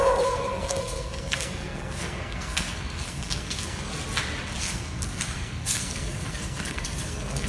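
Footsteps: scattered, irregular clicks and scuffs over a steady low rumble. Right at the start there is a short sustained tone that fades away over about a second and a half.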